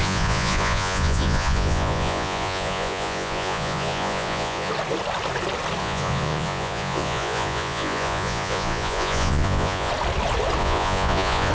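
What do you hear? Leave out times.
Shallow river current running over a rocky riffle, a steady rush of water.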